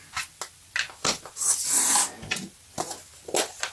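Light clicks and taps of clear acrylic stamps and stamping supplies being picked up and set down on a craft mat, with a soft rustle about two seconds in and a sharper click near the end.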